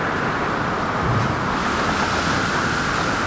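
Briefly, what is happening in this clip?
Ship in a storm: a loud, continuous rush of wind and sea whose pitch swells and falls.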